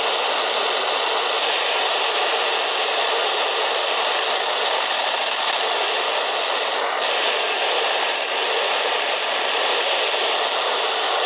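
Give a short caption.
Namilux butane canister blowtorch running with a steady hissing flame as it heats a steel sword blade.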